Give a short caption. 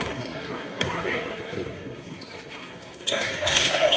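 Live basketball game sound in a large hall: a basketball bouncing on a hardwood court amid players' and bench voices calling out.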